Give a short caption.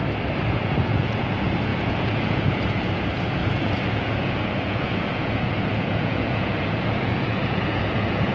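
Steady low drone of a boat's engine under way on the river, mixed with the rush of wind and water.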